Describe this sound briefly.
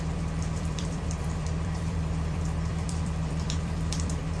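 Steady rain falling, with scattered raindrops ticking close by over a constant low hum.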